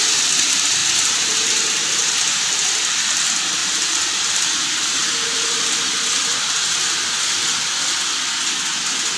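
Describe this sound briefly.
KATO E233-series N-gauge model train running along the track, its small motor humming and wheels rattling on the rails.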